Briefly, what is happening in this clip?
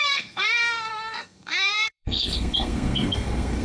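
Husky puppies howling.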